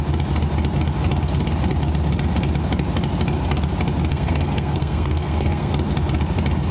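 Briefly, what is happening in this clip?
Harley-Davidson Screaming Eagle 131 stage 4 V-twin idling steadily, with a lumpy cammed idle that gives a thump and a gallop.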